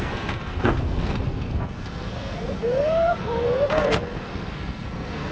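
Wind buffeting the camera's microphone during a tandem skydive under an open parachute: a loud, constant low rumble. From about one and a half seconds in, a voice rises and falls faintly through the wind.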